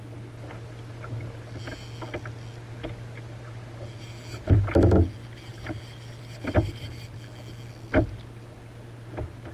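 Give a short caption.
Sea water slapping and splashing against a plastic kayak hull.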